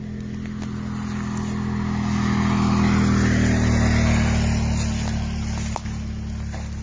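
A motor vehicle's engine hum passing by, growing louder to a peak about three and a half seconds in and then fading away. A single sharp click about five and a half seconds in.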